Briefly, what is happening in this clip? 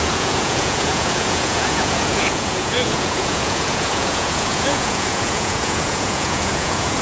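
Creek water rushing and splashing over rocks: a steady, even rush.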